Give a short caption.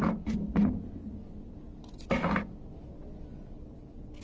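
Kitchen knife cutting through a raw carrot held in the hand.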